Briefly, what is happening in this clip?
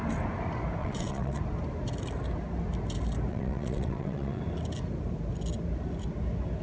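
LC200N steel edge of a Spyderco Native 5 Salt knife shaving arm hair: short, crisp crackles in irregular clusters as the hairs are sliced, a shave test of the edge's sharpness. A steady low rumble runs underneath.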